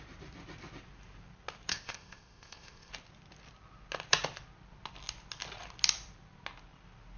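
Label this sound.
crayon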